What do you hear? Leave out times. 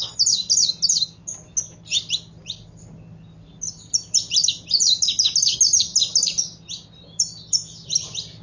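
Saffron finch singing: long, fast runs of high chirping notes.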